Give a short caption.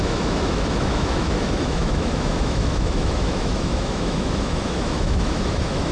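Wind rushing over the microphone of a paraglider in flight: a steady, deep rush of airflow noise.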